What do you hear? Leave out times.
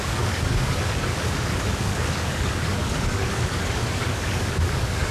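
Steady rain falling on broad leaves: an even, continuous hiss with a few louder single drop taps.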